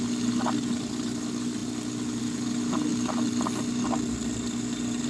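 Steady low hum of the small water pump that feeds the vivarium's waterfall, with a few faint ticks over it.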